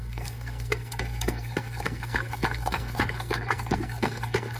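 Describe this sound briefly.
A dog licking and lapping from a paper cup.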